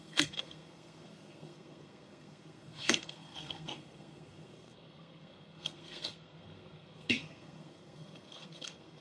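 Black slotted spatula knocking and clinking against a plate and dishes as fried bread pakoras are set out. There are three sharp knocks, the first about half a second in, one midway and one near the end, with a few softer clicks between them.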